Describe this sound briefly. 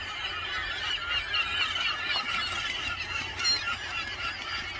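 A gull colony calling: a dense, continuous chorus of many overlapping calls from a crowd of birds.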